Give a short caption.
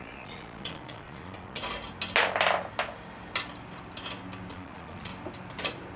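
Steel parts and bolts of an Extreme Max motorcycle wheel chock clinking and knocking as they are fitted together by hand.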